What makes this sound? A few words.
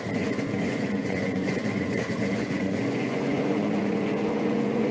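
engine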